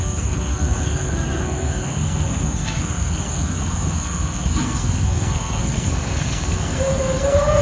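Steady high-pitched insect buzzing over a low rumble, with a faint short call near the end.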